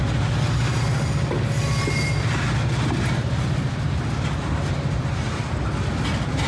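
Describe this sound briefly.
Loaded freight cars rolling past at low speed, a steady rumble of steel wheels on rail with scattered clicks and knocks from the rail joints and couplers.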